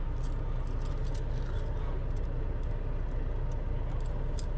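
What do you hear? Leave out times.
Steel tire chains clinking and jangling as they are handled and fitted around a truck tire, with irregular metallic clicks over a steady low rumble.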